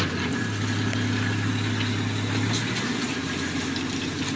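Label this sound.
vehicle engine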